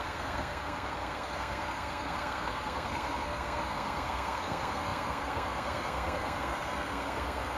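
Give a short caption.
2013 Case IH Quadtrac 500 tracked tractor running as it drives across a field, a steady heavy diesel rumble with a faint whine from the drive and tracks.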